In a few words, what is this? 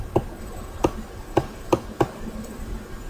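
computer mouse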